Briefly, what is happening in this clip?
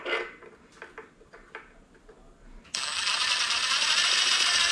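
Metal bolts clinking and tapping as they are handled and set into the front engine cover.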